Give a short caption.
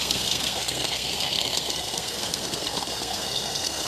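Water gushing steadily from a 2-inch pipe outlet and splashing onto wet soil: the outflow of a 900 W BLDC solar borewell pump running.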